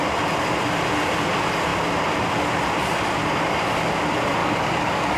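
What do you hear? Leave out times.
Interior noise of an MTR Kwun Tong Line M-Train heard by the car doors: a loud, steady rumble with a few faint steady hums through it.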